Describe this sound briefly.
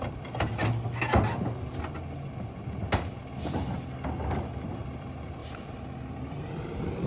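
Rear-loader garbage truck's diesel engine running, with repeated clattering knocks as recycling carts and loose recyclables are banged into the hopper.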